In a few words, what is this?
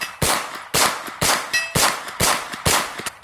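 rifle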